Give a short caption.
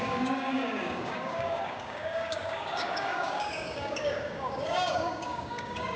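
Basketball dribbling and bouncing on a gym's hardwood floor during live play, mixed with continual shouting and chatter from players and spectators.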